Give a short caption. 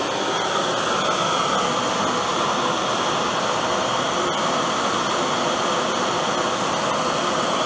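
A 500,000 BTU high-velocity forced-air propane forge burner running at full blast. Its flame and air jet make a loud, steady rushing roar that stays even throughout.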